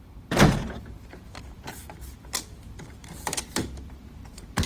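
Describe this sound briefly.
Scattered thuds, knocks and clicks of a bag and doors being handled, over a low steady hum.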